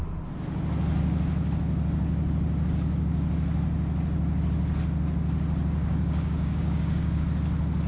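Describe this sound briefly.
A boat's diesel engine running steadily, heard from aboard as a low hum.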